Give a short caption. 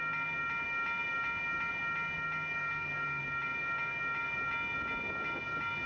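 Grade-crossing warning bell ringing steadily and rapidly while the crossing signals are active.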